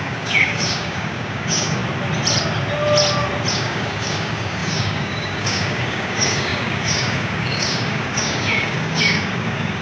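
A bird calling over and over in short, high, falling chirps, about two a second, over a steady low background hum.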